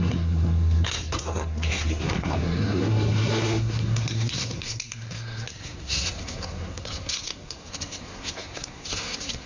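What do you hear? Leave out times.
Small plastic clicks, snaps and scrapes as the covers are worked off GM PCM wiring-harness connectors by hand.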